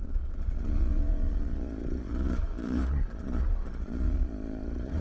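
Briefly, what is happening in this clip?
Dirt bike engine running at a standstill.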